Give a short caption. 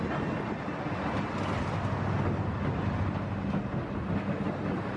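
Yellow rail-mounted track-laying machine running on the newly laid rails: a loud, steady mechanical din with a low hum.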